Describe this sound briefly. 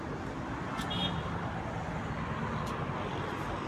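The tailgate of a Daihatsu Move hatchback being shut.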